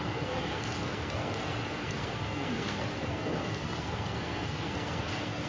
Gare Cornavin, Quai, Place de Cornavin, Genève, Suisse - Cornavin Station
Quai 1 de la Gare Cornavin. Période de semi confnement Covid19. On entend les voyageurs, l’escalateur, des femmes qui discutent en mangeant un sandwich, les annonces de la gare, un train qui entre en gare voie 1.
Platform 1 of the Cornavin train station. Covid19 semi-confinement period. We can hear travelers, the escalator, women chatting while eating a sandwich, announcements from the station, a train entering station track 1.
Rec Zoom H2n M+S - proceed.
Schweiz/Suisse/Svizzera/Svizra